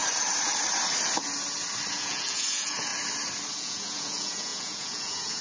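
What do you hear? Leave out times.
CNC plasma cutting torch cutting channel steel: a steady, loud, high hiss.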